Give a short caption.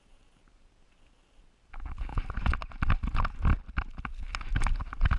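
Dog-mounted GoPro on a running chocolate Labrador.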